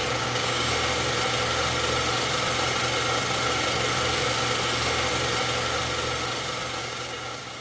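A steady low hum with several held tones, fading out about a second before the end.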